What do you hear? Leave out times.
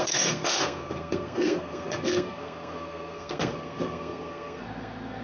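Steel jig plates being handled and fitted together on a steel bench: a run of sharp metal clicks and knocks.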